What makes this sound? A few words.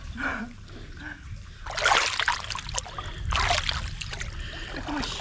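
water splash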